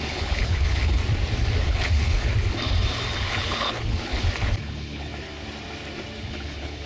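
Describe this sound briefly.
Wind buffeting the microphone over the wash of water along a sailboat's hull, under sail.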